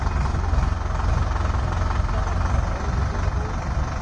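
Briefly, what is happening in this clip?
Sonalika tractor's diesel engine running steadily with a deep, even rumble while the tractor sits stuck in mud, hitched for a tow.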